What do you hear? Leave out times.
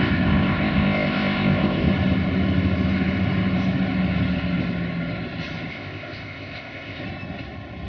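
M62 (class 628) diesel locomotive's two-stroke V12 engine running while the locomotive shunts.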